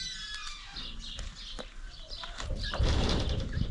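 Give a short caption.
Chickens clucking in a farmyard, with short calls scattered throughout.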